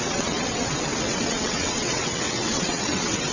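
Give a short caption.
Swollen, muddy river in flood rushing and churning through its channel, a steady, unbroken noise of fast water.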